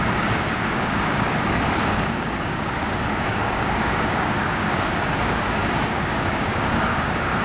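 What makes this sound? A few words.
fire truck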